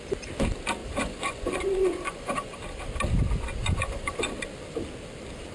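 Irregular clicks and knocks as a dog pushes through a dog door in a clear plastic blind: claws on timber deck boards and the door knocking, loudest a little after three seconds in.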